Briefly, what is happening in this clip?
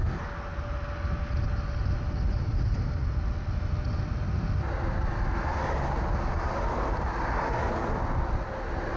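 Wind rushing and rumbling over the microphone of a camera carried on a bicycle riding along an asphalt road.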